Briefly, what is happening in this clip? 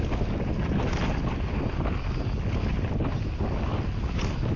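Wind rushing over the microphone of a camera on a mountain bike descending fast, mixed with tyre noise on a dirt trail.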